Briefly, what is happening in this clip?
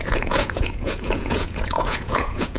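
Close-miked chewing of a mouthful of wafer ice cream cone.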